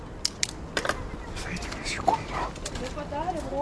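Indistinct voices of people a little way off, with a few sharp clicks and taps in the first second. A wavering voice is clearest near the end.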